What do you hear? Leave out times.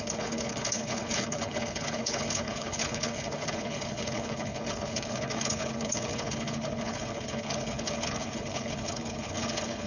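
Thin streams of water from drain tubes trickling steadily into a stainless steel sink over a steady low hum, with a few sharp ticks.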